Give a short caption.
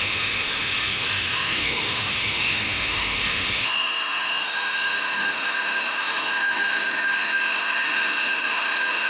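Mechanical clicking and rattling as a cast pulley is turned by hand on a shaft in a pillow-block bearing.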